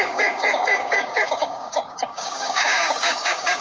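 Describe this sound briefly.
A flock of northern shoveler ducks calling, many short overlapping calls at once.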